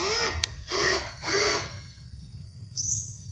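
An animal calling in the open, a short rising-and-falling note repeated about twice a second, stopping about one and a half seconds in. Near the end a short rising tone sounds, and then a steady noise sets in.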